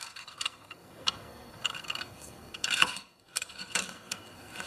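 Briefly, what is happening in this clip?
Flat steel recoil-starter spring of a Honda HRA214 being wound by hand into its plastic rewind housing: irregular metallic clinks, scrapes and rattles as the spring strip rubs and taps against the housing.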